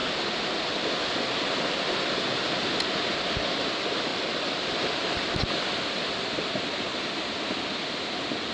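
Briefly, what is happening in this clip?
Steady rush of the Whetstone Brook in flood, swollen far over its banks.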